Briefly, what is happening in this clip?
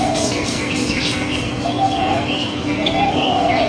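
Morning bird chorus.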